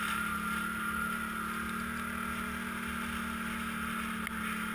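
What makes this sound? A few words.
ATV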